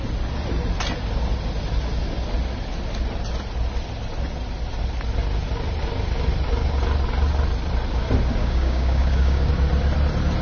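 Steady low rumble of outdoor background noise, growing heavier in the second half, with one sharp click about half a second in.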